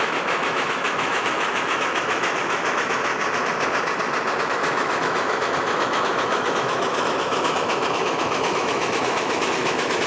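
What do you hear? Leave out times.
2-8-0 steam locomotive No. 734 working hard, its stack exhaust a rapid, even run of sharp chuffs.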